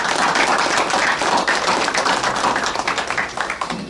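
Audience applauding, many people clapping at once, dying away about three and a half seconds in.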